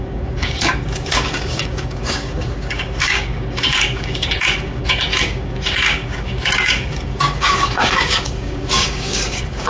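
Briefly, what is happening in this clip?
A wooden triangle shelf is handled on a countertop: scattered light taps, knocks and scrapes of wood, with a few scratchy rustles.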